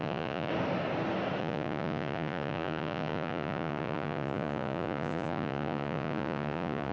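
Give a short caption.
Jet engines of a Boeing 737-800 running at low, taxi-level power.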